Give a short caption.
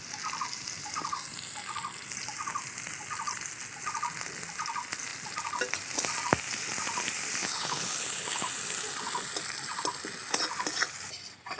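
Chopped onion sizzling in hot mustard oil in an aluminium kadai, stirred with a metal spatula that scrapes and taps the pan.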